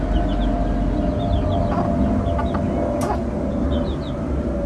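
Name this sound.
rooster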